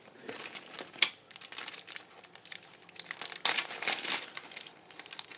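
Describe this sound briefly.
Clear zip-lock plastic bag crinkling as it is handled and pulled open.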